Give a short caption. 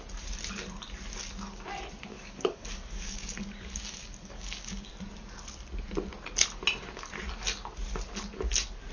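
Close-miked eating sounds: wet chewing and lip smacks while fingers mix minced kothu parotta on a banana leaf.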